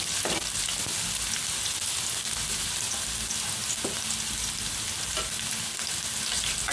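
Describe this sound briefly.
Sliced shallots and garlic sizzling in hot oil in a metal wok while being stirred with wooden chopsticks.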